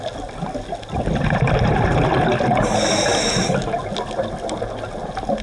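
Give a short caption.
Scuba diver breathing through a regulator, heard underwater.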